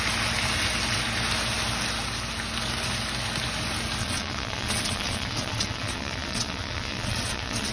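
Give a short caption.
Meat sizzling steadily in a hot nonstick frying pan, over a steady low hum.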